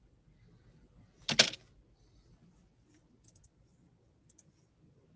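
Scattered clicks of a computer mouse and keyboard, with one short, louder burst of noise about one and a half seconds in.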